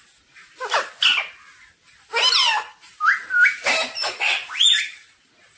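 Indian ringneck parakeet calling in a run of short, squawky, talk-like calls, with a couple of brief stepped notes and a rising whistle about five seconds in.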